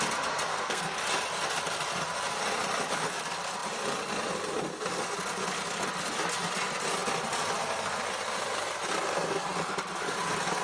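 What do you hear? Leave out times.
Small electric sweet potato pulverizer running under load, its spinning blades grinding whole sweet potatoes into pulp: a loud, steady whirring grind with scattered sharp knocks as the potatoes are fed in.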